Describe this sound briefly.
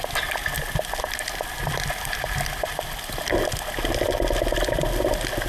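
Muffled underwater water noise picked up through a camera housing.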